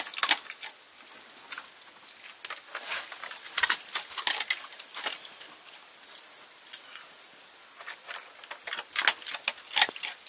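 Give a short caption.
Jack Russell terrier eating dry kibble from a bowl: irregular crunches and clicks of kibble against the bowl.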